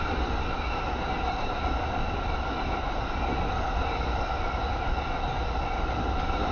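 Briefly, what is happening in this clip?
E231-series electric commuter train running at speed, heard from inside the driver's cab: a steady rumble of wheels on rail with a steady whine held over it throughout.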